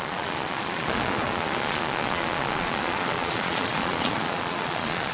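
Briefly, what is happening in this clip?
A big rump steak searing over the direct coals of a charcoal kettle grill.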